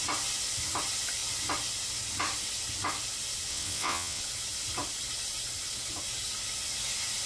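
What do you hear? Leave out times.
Whiting fillets frying in hot oil with a steady sizzle, under a knife chopping onion on a wooden cutting board.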